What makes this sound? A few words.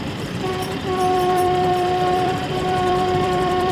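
train horn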